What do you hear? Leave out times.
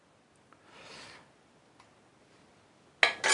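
Steel dishes clinking.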